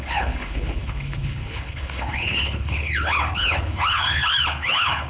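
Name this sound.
puppy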